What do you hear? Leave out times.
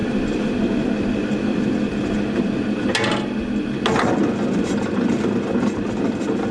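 Aicoh chemical mixer running empty, its two hook beaters turning: a steady mechanical drive hum. Three sharp knocks come through it, two close together early on and one later.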